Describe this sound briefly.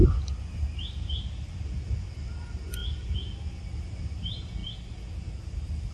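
Forest ambience.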